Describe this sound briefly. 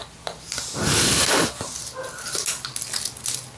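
Yellow slime being stretched, folded and squeezed by hand, giving a string of small sticky clicks and pops as it pulls apart.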